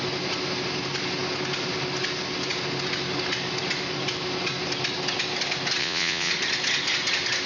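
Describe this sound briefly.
Perkins 4006 six-cylinder diesel generator engine running steadily at load speed with its injector timing set wrong.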